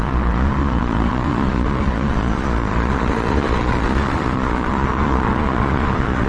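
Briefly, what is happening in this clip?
Steady road traffic noise from cars passing on a city street, with a constant low rumble underneath.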